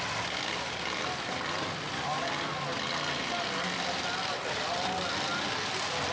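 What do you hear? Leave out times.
Demolition derby cars' engines running and revving as they ram each other, with occasional sharp crunches of impact over a dense, loud din.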